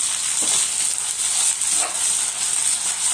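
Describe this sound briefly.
Gongura and spinach leaves with dried red chillies and garlic sizzling in oil in a nonstick pan, stirred with a metal spoon: a steady high hiss with occasional light spoon scrapes.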